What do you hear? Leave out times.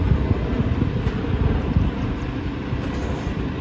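Rear-loader garbage truck's diesel engine running, with knocks and clatter of cardboard and recyclables being tipped into the hopper.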